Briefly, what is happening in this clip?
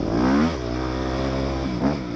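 Enduro motorcycle engine heard from on board, revving up and down again and again as the rider opens and closes the throttle and changes gear over rough dirt track.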